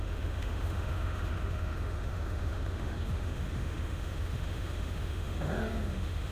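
Steady low rumble of a car's engine idling, heard from inside the car as it sits in a slow queue of traffic. A short vocal sound comes about five and a half seconds in.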